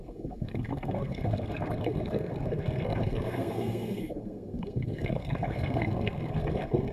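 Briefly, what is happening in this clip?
Scuba diver breathing through a regulator, heard underwater through a GoPro housing.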